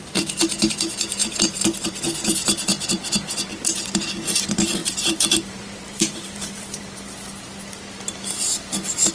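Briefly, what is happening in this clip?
Small flexible razor scraper scraping half-cured clear epoxy residue off the glazed surface of a porcelain vase in quick, short strokes.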